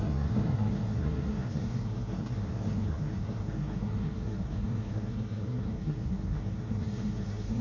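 Porsche 911 race cars' flat-six engines idling steadily at one even low pitch.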